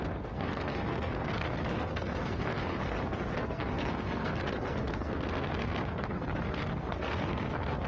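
Wind buffeting the microphone of a phone held out of a fast-moving passenger train, a steady, dense rush with the train's running rumble beneath it.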